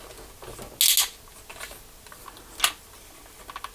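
Plastic parts of a transforming robot figure clicking as its arm is folded in: a quick cluster of three sharp clicks about a second in, and one more click near three seconds.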